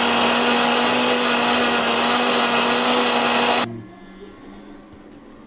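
Preethi mixer grinder's motor running at a steady pitch, blending banana and milk, then cutting off abruptly about four seconds in.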